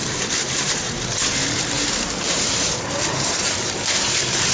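Thin plastic bag rustling and crinkling as its knot is untied and it is pulled open, in irregular crackles over a steady hiss.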